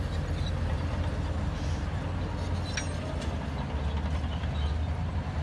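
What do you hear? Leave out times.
Shantui crawler bulldozer's diesel engine running steadily under load while it pushes dirt, with a few short clicks and knocks over the rumble.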